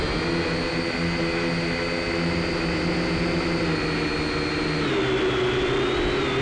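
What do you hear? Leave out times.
Syma X5C quadcopter's four small brushed motors and propellers whining, loud and close as picked up by its own onboard camera.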